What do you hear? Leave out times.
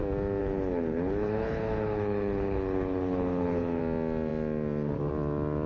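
Racing motorcycle engine of a 150cc sport bike at speed, heard onboard: its pitch climbs and falls again and again as the rider works the throttle and gears through the corners.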